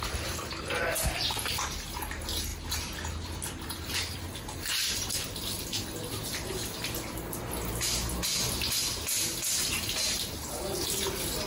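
Water running from a garden hose, with a dog lapping from the stream and irregular small splashes.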